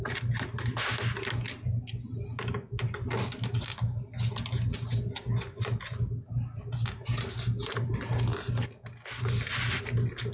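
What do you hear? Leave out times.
Irregular small clicks and taps of a precision Torx T5 screwdriver and fingers working on small screws and the thin metal parts inside a MacBook Air laptop, over a steady low hum.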